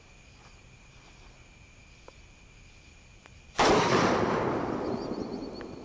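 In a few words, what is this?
rifle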